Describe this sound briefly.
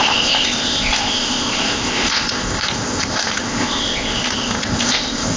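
Scattered sharp metal clinks and clicks of a 9/16 open-end wrench working the nut on a Turbo 400 transmission's selector shaft, over a steady low hum.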